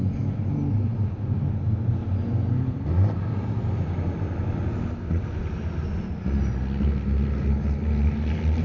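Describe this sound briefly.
A pack of racing trucks' diesel engines running hard on a wet track. Their pitch repeatedly climbs and drops back with each gear change, over a steady hiss of tyre spray.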